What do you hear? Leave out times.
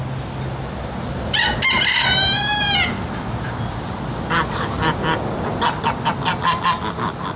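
Domestic geese calling.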